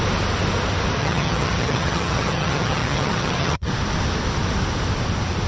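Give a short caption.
Rushing river water, cascading over rocks and pouring through a natural rock dam.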